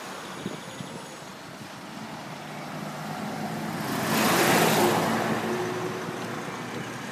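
Road traffic with an articulated city bus passing close by: its diesel engine swells to its loudest about four and a half seconds in, then fades.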